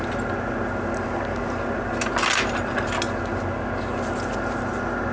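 Steady low hum of workbench equipment, with one short hiss about two seconds in.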